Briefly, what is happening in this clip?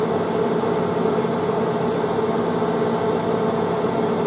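Steady machine hum and hiss of a CNC lathe left running, with no cutting heard.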